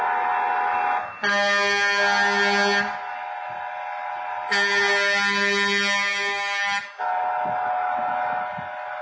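Rail maintenance vehicle's air horn sounding at a grade crossing: a loud chord held nearly the whole time, swelling into long, long, short and long blasts, the standard crossing warning pattern.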